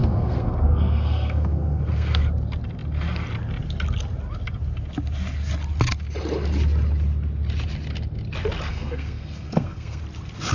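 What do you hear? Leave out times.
Scattered knocks and scrapes from a kayak and fishing gear being handled against a barnacle-crusted concrete bridge piling, over a steady low rumble.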